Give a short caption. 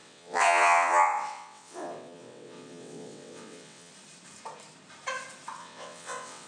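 Small dog barking at hens.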